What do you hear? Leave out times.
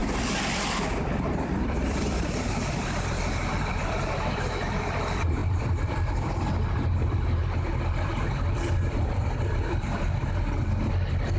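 Fire apparatus diesel engines running steadily.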